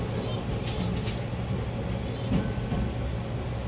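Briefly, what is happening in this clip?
KiHa 120 diesel railcar running along the line: a steady low engine drone with repeated clicks and knocks of the wheels over rail joints.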